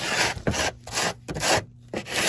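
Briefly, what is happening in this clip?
Rust scale being scraped and scooped up by hand in a corroded metal AC drip pan: a string of irregular rasping scrapes and rubs.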